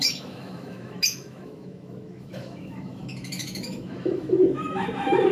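Lovebirds calling while a hen is handled: two short sharp calls near the start, a burst of high chatter around the middle, and lower, wavering calls toward the end.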